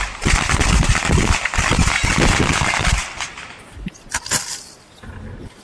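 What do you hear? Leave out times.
Gunfire from a line of 9 mm service pistols.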